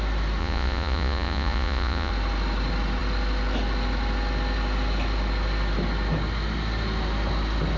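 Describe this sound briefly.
Steady, loud drone of heavy engines running: the compact loader working its bucket at the back of a refrigerated container truck, with the truck running.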